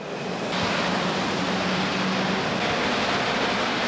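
Steady outdoor background noise: an even hiss with no distinct events.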